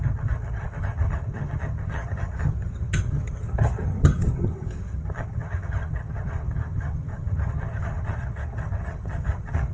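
Pastel pencil scratching across textured pastel paper in quick, short strokes, the Payne's grey shading being built up on a small drawn boat.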